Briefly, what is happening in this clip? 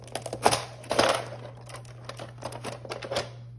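LEGO bricks being pulled apart and set down on a LEGO baseplate.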